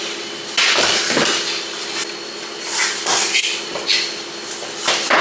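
Intermittent handling noises: short knocks and rustles of things being picked up and moved, the loudest a quick cluster near the end, over a faint steady hum.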